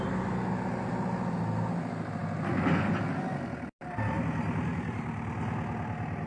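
Diesel engine of a backhoe loader running steadily at low revs.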